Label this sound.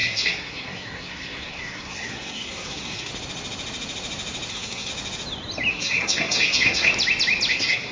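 bird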